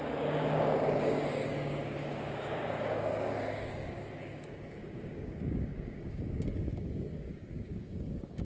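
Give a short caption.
Motorcycle engine idling steadily while stopped.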